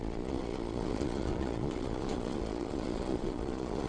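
The small single-cylinder engine of a 126cc go-kart runs steadily hard at speed, mixed with the rumble of its tyres on a gravel road.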